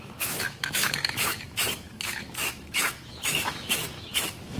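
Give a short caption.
Aerosol spray-paint can being shaken.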